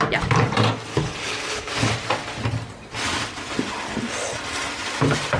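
A plate and dishes knocking and clattering as food is put into a microwave, with clusters of sharp knocks near the start and again near the end.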